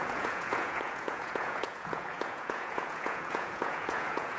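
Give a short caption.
Concert audience applauding: many hands clapping in a steady, dense patter.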